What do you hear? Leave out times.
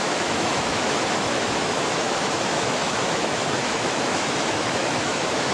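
Small mountain-stream waterfall cascading over boulders, a steady, even rush of falling and splashing water close to the microphone.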